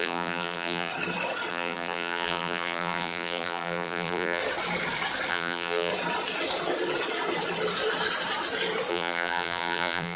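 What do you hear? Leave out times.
Steady rushing, simmering noise of a pan of potato-and-tamarind chaat mixture cooking on a gas stove.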